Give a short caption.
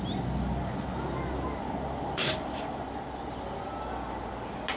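Single shot from a Logun Solo PCP air rifle.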